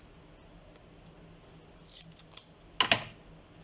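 Paper-crafting work with double-sided tape: a few short crinkly rustles about two seconds in, then a sharp double click a second later.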